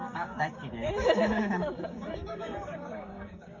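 Voices chattering: people talking over one another, with laughter.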